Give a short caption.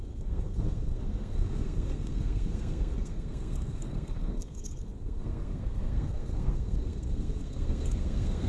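Wind rushing over the camera's microphone in flight under a tandem paraglider.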